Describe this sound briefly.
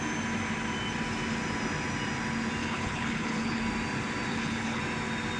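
CO2 laser marking and cutting machine running steadily.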